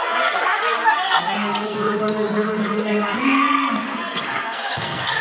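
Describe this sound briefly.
A basketball being dribbled on a hard court, with repeated short bounces, under spectators' and players' voices calling out.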